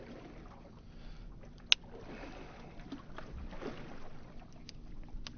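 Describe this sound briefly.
Sounds aboard a fishing boat: a steady low motor hum over wind and water noise.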